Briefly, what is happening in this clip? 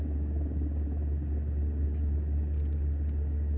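Steady low rumble under a faint hiss.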